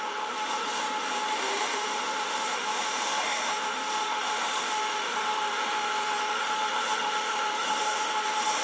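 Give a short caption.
A turning tool cutting the outside of a spinning aromatic cedar bowl on a Grizzly wood lathe: a steady scraping hiss of the cut over the lathe's steady whine, swelling and easing a little as the tool moves.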